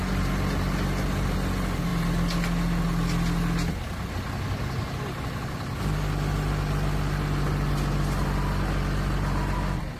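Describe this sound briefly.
Large forklift's engine running.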